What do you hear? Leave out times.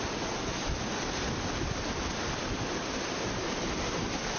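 Whitewater rapids churning around a raft: a steady rush of water with no break.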